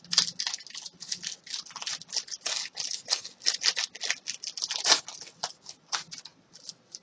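Trading cards and card packs being handled and opened: quick, irregular scratchy rustles and clicks, several a second.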